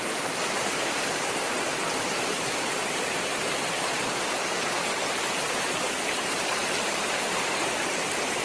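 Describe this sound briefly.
Shallow, rocky creek running over and between stones.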